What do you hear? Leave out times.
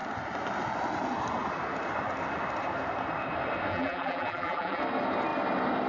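Boeing 747-400F freighter's four jet engines at takeoff thrust during liftoff and climb-out.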